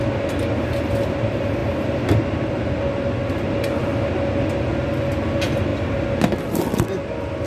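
Steady mechanical hum with a constant mid-pitched whine running under it, broken by scattered light clicks and knocks of metal, with a cluster of sharper knocks about six and a half seconds in.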